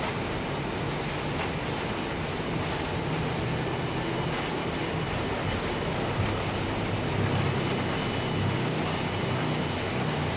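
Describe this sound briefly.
Airbus A319 takeoff heard from the cockpit: a steady loud rush of the engines at takeoff power and of the airflow, with the rumble of the wheels rolling on the runway.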